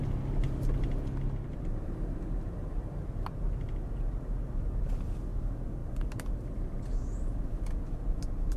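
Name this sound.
car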